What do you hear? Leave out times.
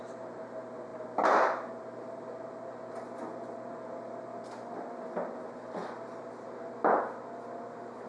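Scattered light knocks and taps of a cookie cutter being pressed through rolled shortbread dough onto a stainless steel counter.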